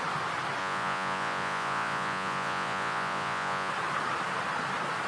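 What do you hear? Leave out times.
Steady, even hiss with no distinct events, unchanged from start to finish.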